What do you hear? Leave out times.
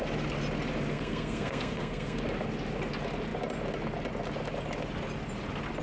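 A steady low mechanical hum with a few light clicks and knocks scattered through it, from dough and hands against steel trays and enamel bowls.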